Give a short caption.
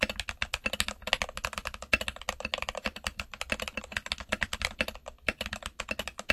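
Redragon K530 mechanical keyboard with Gateron Milky Yellow linear switches and XDA dye-sub PBT keycaps, dampened with the Tempest mod, switch pads and felt, typed on continuously.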